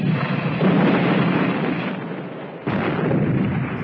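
Artillery gun firing twice, about two seconds apart, each boom dying away slowly over about two seconds.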